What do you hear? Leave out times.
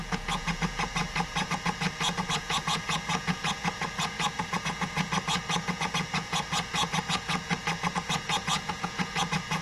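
Hitachi DK505-2 26MB stepper-motor hard drive seeking at random during a SpinRite access benchmark.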